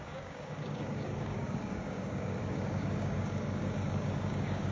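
Honda portable inverter generators running on natural gas from the house line, with a steady engine hum that grows somewhat louder during the first second or two.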